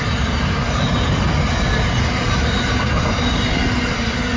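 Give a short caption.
Container wagons of a long intermodal freight train rolling past close by: a steady rumble and clatter of steel wheels on the rails, with a thin high squeal from the wheels.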